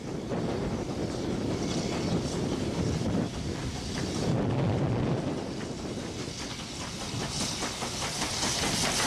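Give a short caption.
Southern Railway S15 class No. 847 steam locomotive approaching and passing with its Pullman train, working steam.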